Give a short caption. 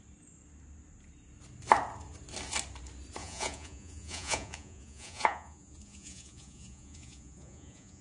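Sharp knocks and taps of food preparation come in two runs of about six strokes each.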